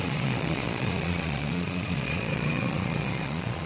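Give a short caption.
Steady low rumble with an even hiss over it, unchanging and without distinct events.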